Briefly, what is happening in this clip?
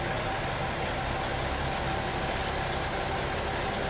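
An engine idling steadily, a constant drone with a low pulsing hum.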